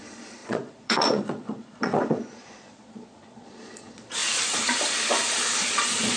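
Bathroom tap turned on about four seconds in, water running steadily into the sink. Before it, a couple of brief handling noises.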